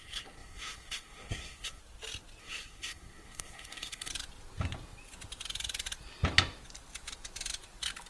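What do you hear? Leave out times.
Peeler and knife scraping and cutting the skin of a raw potato in short, irregular strokes.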